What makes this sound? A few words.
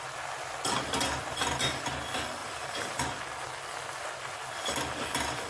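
spoon and pot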